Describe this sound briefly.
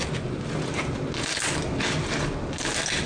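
Foam-bead slime, clear slime packed with polystyrene foam beads, squeezed and kneaded in the hands, the beads giving crunchy crackling.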